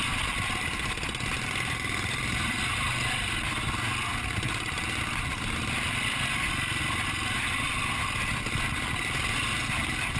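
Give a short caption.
Dirt bike engine running at a low, steady trail pace over loose rock, with a few louder knocks and clatters along the way.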